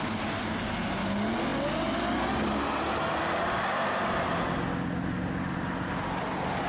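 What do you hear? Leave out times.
Performance cars accelerating hard away one after another, engines revving up through the gears in repeated rising sweeps. The tyres hiss on the wet road.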